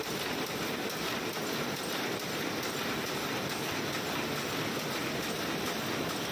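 Double-width rapier loom running at speed, a steady dense mechanical clatter from its weaving strokes.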